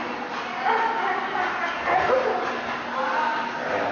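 Two dogs play-wrestling, a husky-type dog and a smaller black dog, with dog vocalizations through the play: pitched calls about a second in and again around the middle, the loudest just after the middle.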